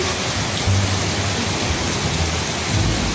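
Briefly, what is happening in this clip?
Heavy tropical downpour: a steady dense hiss of rain pouring on leaves and roofs, with frequent low rumbles underneath.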